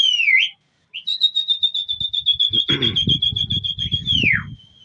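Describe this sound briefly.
Loud, shrill human whistling to the circling pigeon flock. First comes a drooping whistle.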